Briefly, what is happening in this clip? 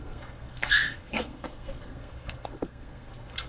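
Close-up chewing and biting of breaded fried chicken, with many short wet clicks and crackles from the mouth and crispy coating.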